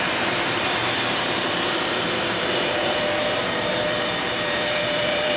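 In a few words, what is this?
radio static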